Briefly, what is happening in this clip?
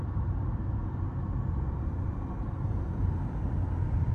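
Toyota Camry cruising at freeway speed, heard from inside the cabin: a steady low rumble of engine and tyre noise.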